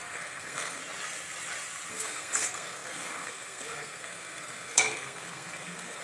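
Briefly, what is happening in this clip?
Spiced masala paste frying in oil in a metal kadai, with a steady sizzle as it is stirred.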